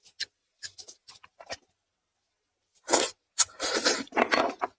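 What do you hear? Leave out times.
Close-miked eating of braised marrow bones: wet chewing, lip smacks and meat being torn from the bone, in short irregular clicks with a few longer noisy bursts.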